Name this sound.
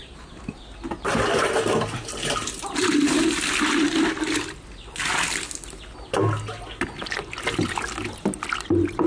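water splashing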